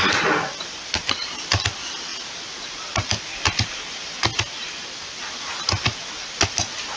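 Computer keyboard keys being typed slowly and faintly: single sharp keystrokes, often two close together, with pauses of up to a second between them.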